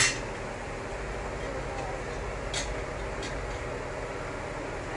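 A steady low rumbling hum in the kitchen, with a sharp clink just after the start and two fainter clicks about three seconds in.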